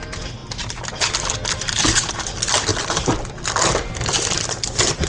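Foil wrappers of 2013 Bowman baseball card packs crinkling and tearing as the packs are handled and torn open by hand: a string of short crackles from about half a second in, loudest around the middle, dying away near the end.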